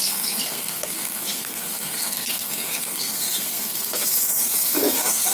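Egg-topped tomato slices sizzling in very little oil in a blackened iron wok, with a metal spatula clicking and scraping against the pan a few times as the slices are lifted out.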